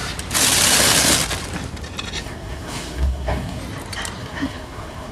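A brief rustling scrape about half a second in, followed by faint clicks and small knocks, as hanging strips of dried smoked meat are handled and swung on their wire hooks.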